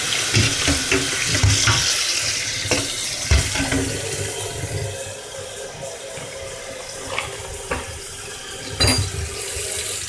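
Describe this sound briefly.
Kitchen tap running into a bowl of raw meat in the sink as the meat is rinsed, with a few sharp knocks along the way.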